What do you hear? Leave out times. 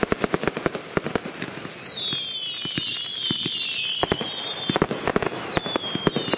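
Professional firework display firing continuously: a dense barrage of bangs and crackling.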